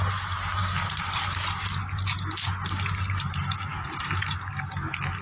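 Several puppies eating pieces of roti from a metal plate: quick, irregular wet lapping and chewing clicks over a low steady hum.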